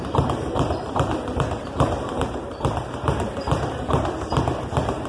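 Speed bag being hit against its wooden rebound platform in a steady, fast rhythm of several sharp hits a second.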